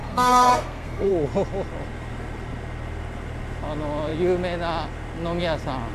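A short, loud toot from a trumpet-like party horn blown by a passing motorbike rider, its pitch dropping as it ends, over a steady engine drone.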